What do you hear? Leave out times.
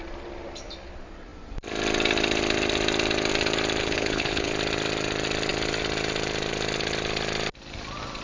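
Small engine of a backpack power sprayer running steadily at a constant pitch.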